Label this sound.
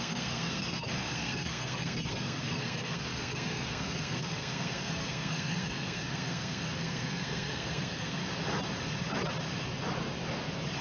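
machinery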